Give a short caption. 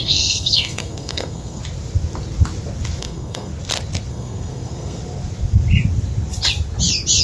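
European robin singing.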